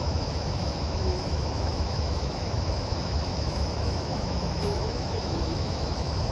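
Insects chirring steadily, a faint, high, unbroken drone with no pauses.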